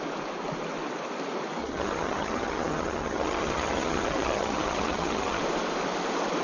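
Shallow river riffle rushing over cobbles: steady running water that grows louder about one and a half seconds in.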